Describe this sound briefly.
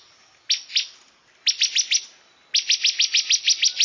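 Ciblek kristal (bar-winged prinia) singing continuously.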